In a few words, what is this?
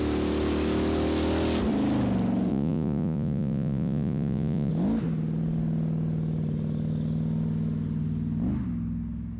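truck engine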